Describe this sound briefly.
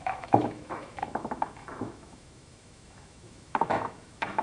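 Backgammon play.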